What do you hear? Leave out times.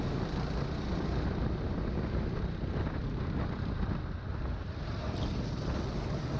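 Go-kart engine running at racing speed, heard from on board the kart, with steady wind rush on the microphone.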